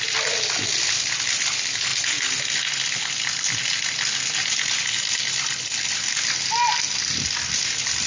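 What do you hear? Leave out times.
Steady hiss of rain falling.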